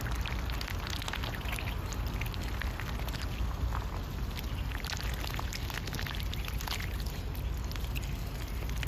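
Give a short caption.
Pekin and Khaki Campbell ducks dabbling in a shallow mud puddle, their bills sifting and slurping through water and mud.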